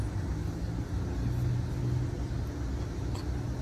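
Car engine idling, a steady low hum and rumble heard from inside the cabin.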